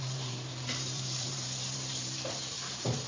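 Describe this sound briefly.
Food frying and sizzling in a pan on a gas hob while a spatula stirs it, scraping and knocking against the pan about half a dozen times.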